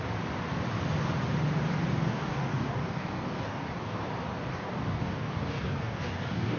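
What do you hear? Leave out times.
Steady road traffic on a busy multi-lane city road, swelling louder a couple of times as vehicles pass close by.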